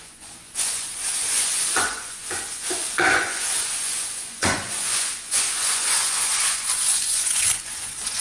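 Handling noise close to the microphone: a few sharp knocks and bumps over a steady rustling hiss that starts about half a second in.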